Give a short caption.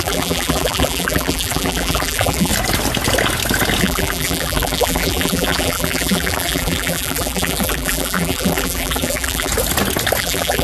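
Steady rain falling, with many separate drops striking close by and water running off.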